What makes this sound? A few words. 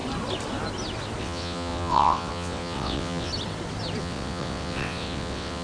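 bird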